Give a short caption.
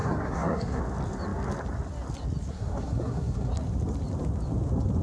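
Wind buffeting the microphone as a steady low rumble, with a faint high chirp repeating at a steady pace.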